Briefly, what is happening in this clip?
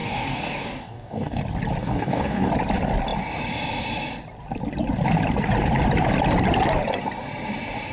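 Scuba regulator breathing heard underwater.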